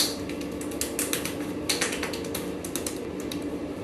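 Fingertips patting quickly on the face, a run of light, irregular taps, over a steady low hum.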